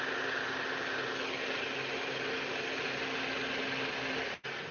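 Personal bullet-style blender's motor running at full speed, blending a thick smoothie of fruit, oats, seeds and almond milk. A higher whine in the sound drops away about one and a half seconds in, and the sound breaks off for an instant near the end.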